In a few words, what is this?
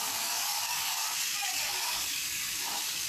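toy car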